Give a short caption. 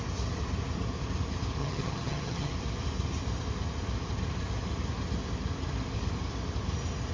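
Loaded coal hopper cars of a freight train rolling past in a rail yard.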